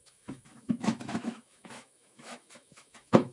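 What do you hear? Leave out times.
Steel trowel scraping mortar out of a plastic bucket and spreading it onto the blocks: irregular short scrapes and knocks.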